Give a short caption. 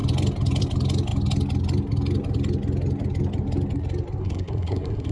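A powerful engine running hard with a rapid, even pulse.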